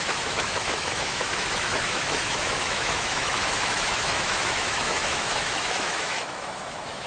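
Water rushing and splashing, a dense steady hiss with a patter of drops, which thins out about six seconds in.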